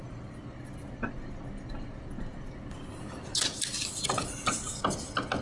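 Fingers pressing and tapping a small piece of polymer clay on a plastic transparency sheet on a tabletop. It is quiet at first, then a sharp click comes a little past halfway, followed by several lighter clicks and taps.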